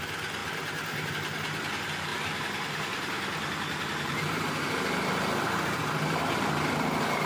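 Power drill running steadily, its bit cutting into a pre-drilled hole in a bamboo tube to angle the hole so that an internal cable tube can enter more gently. The drill gets a little louder near the end.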